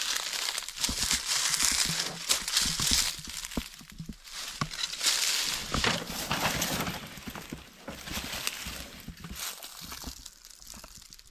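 Footsteps crunching and rustling through dry leaves and brush, irregular and continuous, a little quieter in the last couple of seconds.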